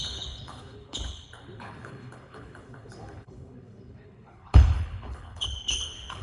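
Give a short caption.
Table tennis rallies: the plastic ball clicking quickly off the rubber bats and the table, and sports shoes squeaking in short high chirps on the hall floor.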